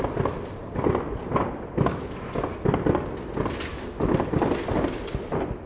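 Fireworks going off: an irregular run of bangs and crackles, several a second, some louder than others.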